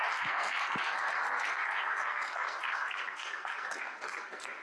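Audience applauding: many people clapping at once, holding steady and then dying away near the end.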